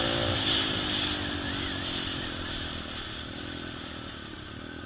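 Yamaha TTR 125 four-stroke single-cylinder dirt bike engine with an FMF exhaust, heard from the rider's helmet. It runs steadily under throttle, then the rider eases off about half a second in and the engine settles lower and quieter, its note wavering over the bumpy trail.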